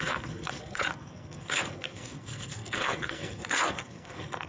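Dry sand-cement mix crunching and crumbling as hands grab and squeeze it in a plastic tub, in a series of crisp gritty bursts about once a second. The loudest comes a little past the middle.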